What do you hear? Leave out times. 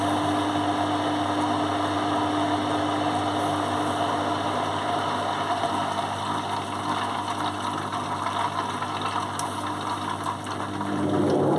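Beko front-loading washing machine running in test mode, giving a steady low hum.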